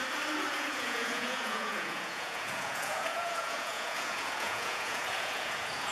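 Audience applauding steadily in a large hall, with voices over the clapping in the first two seconds.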